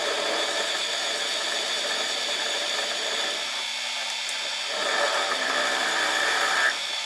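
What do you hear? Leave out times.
Small milling machine running, its spot drill cutting cone-shaped holes into a metal tool-holder blank with a steady whir.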